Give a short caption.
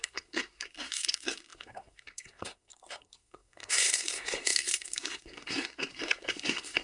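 Crunching and chewing of honey-glazed Kyochon Honey Combo fried chicken, its crisp coating crackling with each bite.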